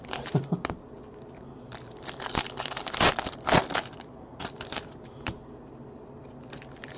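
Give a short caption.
Foil wrappers of Topps Chrome football card packs crinkling and tearing as the packs are ripped open by hand, in about five bursts separated by quieter pauses.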